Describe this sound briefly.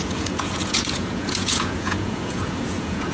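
Paper flower embellishments being sorted through by hand in a plastic storage box: scattered light rustles and clicks of paper against paper and plastic.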